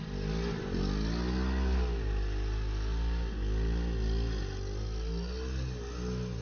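Small 79cc four-stroke single-cylinder engine of a three-wheeled go-kart, revved up and down again and again as the kart is driven, its pitch rising and falling several times and loudest about a second in.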